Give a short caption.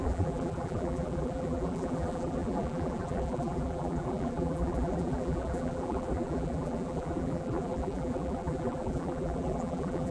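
Steady drone of a Mercedes-Benz truck's engine and tyres, heard inside the cab while cruising at highway speed, with a steady hum.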